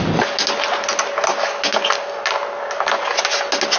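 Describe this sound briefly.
Torque wrench ratcheting on the bolts of the BMW X5 E53 transfer case.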